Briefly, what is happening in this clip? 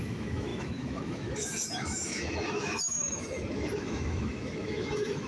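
Double-stack intermodal freight train's well cars rolling past close by: a steady heavy rumble of wheels on rail, with brief high-pitched wheel squeals and clanks scattered through it.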